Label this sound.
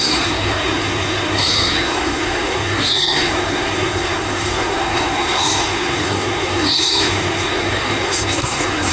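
cat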